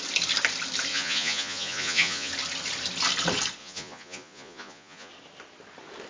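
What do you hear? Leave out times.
Soapy hands rubbing and scrubbing together over a stainless steel kitchen sink, with small wet squelches and splashes.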